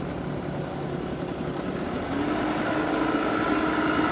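Farm tractor engine running steadily under load while driving a rear-mounted rotary ditching head through the mud of a rice field. About two seconds in, a steady higher tone joins and the sound grows slightly louder.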